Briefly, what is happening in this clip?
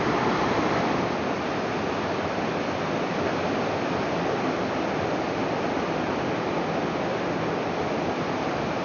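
Ocean surf.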